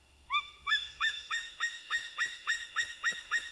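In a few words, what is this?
eagle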